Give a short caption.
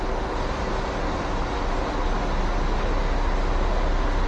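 Electric multiple unit trains on the line: a steady rumble of train and track noise.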